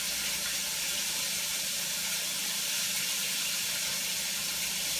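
Meat frying in a pan, a steady even sizzle with no break.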